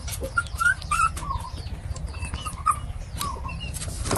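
Young puppy whimpering in a string of short, high squeaks, with a few sharp clicks among them.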